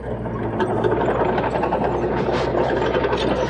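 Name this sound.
bulldozer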